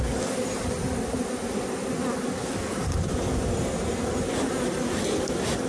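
A mass of honeybees from a freshly installed package buzzing steadily in a wooden top-bar hive, with a few short wooden knocks as the top bars are pressed into place, the loudest about three seconds in and again near the end.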